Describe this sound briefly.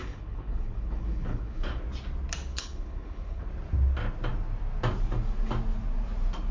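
A bathroom door with a round knob being opened: sharp clicks and knocks from the knob and latch.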